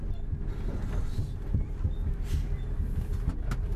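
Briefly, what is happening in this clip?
A Mitsubishi Fuso truck's diesel engine runs steadily, heard from inside the cab while the truck drives over a rough dirt surface, with scattered cab rattles and knocks.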